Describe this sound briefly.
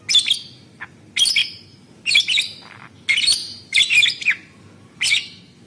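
Pet parakeets chirping and chattering.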